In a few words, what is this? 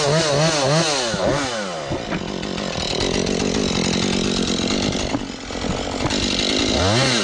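chainsaw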